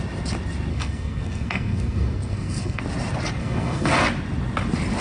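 Street-hockey stick blade tapping a ball on asphalt in a few scattered light clicks while stickhandling, then a brief scrape of stick or pads on the pavement about four seconds in as the boy dekes in on the goalie.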